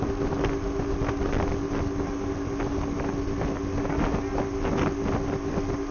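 Motorboat engine running at steady cruising speed, a constant drone over the rumble of the hull and water, with wind buffeting the microphone.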